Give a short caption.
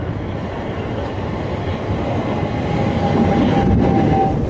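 Electric commuter train running on the track, heard from inside the carriage: a steady rumble that builds up, with the wheels knocking over rail joints several times and a faint steady whine.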